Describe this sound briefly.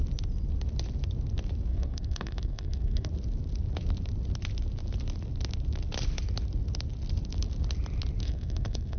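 Wood fire in a fireplace crackling: frequent irregular sharp pops and snaps over a steady low rumble.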